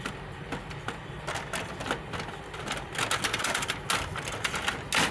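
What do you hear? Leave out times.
Plastic front cover and parts of a Canon LBP6300dn laser printer being handled: irregular clicks, knocks and rattles.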